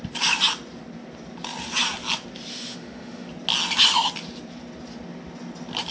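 Cardstock being handled while tape is put on its back: about five short scratchy rustles of paper rubbing and sliding, with a faint low hum behind.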